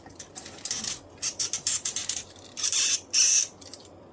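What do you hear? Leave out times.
Scattered clicks and short scrapes of a plastic transforming robot figure being handled.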